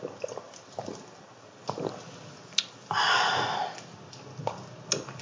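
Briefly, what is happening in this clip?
Two people sipping makgeolli from brass bowls: quiet sips and small scattered clicks.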